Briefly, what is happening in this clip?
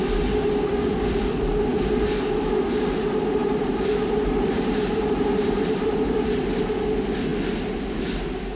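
A train passing by.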